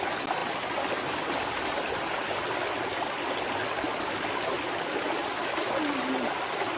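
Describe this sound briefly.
Steady rushing of a small stream running over rocks.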